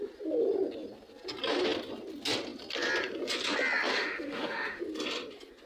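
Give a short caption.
Pigeons cooing in a near-continuous run of low phrases with short pauses, and scattered sharp clicks and rustles over the top.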